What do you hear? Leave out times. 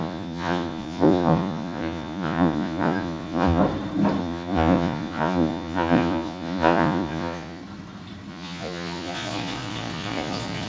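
Siemens front-loading washing machine running a wash.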